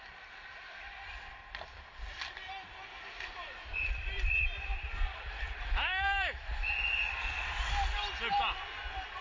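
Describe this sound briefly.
Ice hockey play heard up close on the ice: skates and sticks scraping, sharp clacks of stick on puck, arena crowd noise and a low rumble of motion.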